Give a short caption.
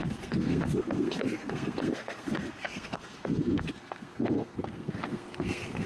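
Footsteps and handling knocks from a handheld camera being carried while walking.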